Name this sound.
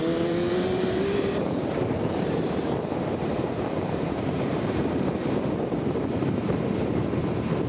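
motorcycle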